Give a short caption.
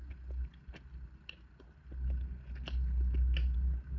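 A person chewing a mouthful of salmon and cream cheese sushi.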